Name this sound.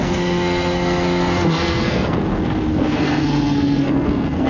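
motorcycle engine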